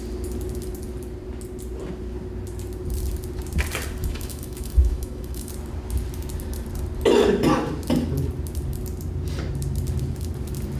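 A person coughs twice, about two-thirds of the way in, over a quiet room with a steady low hum and a few faint small clicks.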